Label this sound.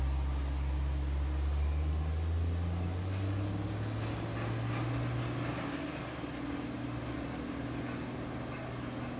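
truck engine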